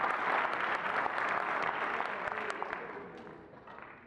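Audience applauding, a dense clatter of many hands clapping that dies away over the last two seconds.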